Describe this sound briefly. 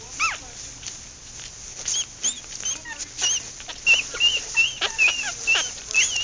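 Ten-day-old Yorkie Poo puppies squeaking and whimpering.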